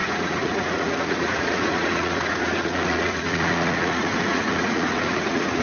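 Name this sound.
model tram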